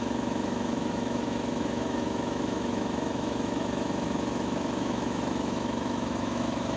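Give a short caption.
1988 Champion oil-less air compressor running steadily: a continuous, even mechanical drone with several steady hum tones.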